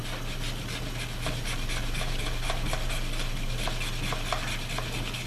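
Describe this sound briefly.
A scratch-off game card being scratched: quick, repeated scraping strokes on its coating.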